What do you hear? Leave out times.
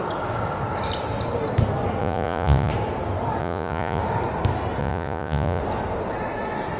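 Basketballs bouncing on a hardwood gym floor, with short thumps scattered throughout, under the indistinct, overlapping voices of players and coaches.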